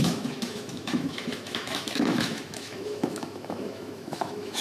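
Corgi's claws clicking and pattering on a hardwood floor as it trots, a run of irregular light taps.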